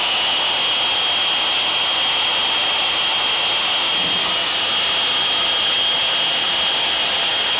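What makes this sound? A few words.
hiss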